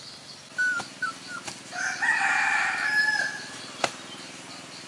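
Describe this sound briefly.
Rural outdoor ambience.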